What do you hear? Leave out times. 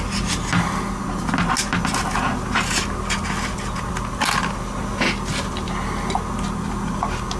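Plastic prying card scraping and clicking along the edge of a Samsung Galaxy phone's glass back cover as it is worked loose from its adhesive, in scattered small clicks and scrapes.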